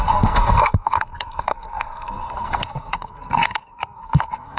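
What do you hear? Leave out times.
Shallow water lapping and sloshing close to the microphone, with small splashes and ticks of water.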